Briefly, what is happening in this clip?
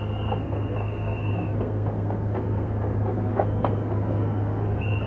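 Police whistles blown in repeated high blasts at two pitches, some long with a dropping tail and some short, over a rushing noise during a chase.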